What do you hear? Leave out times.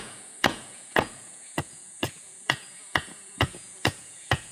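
Hatchet chopping into a green log held upright, hewing slabs off one face.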